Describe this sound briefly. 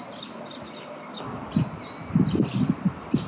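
Small birds chirping faintly and repeatedly, a thin high-pitched twittering.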